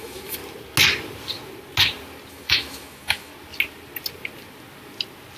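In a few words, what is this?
volleyball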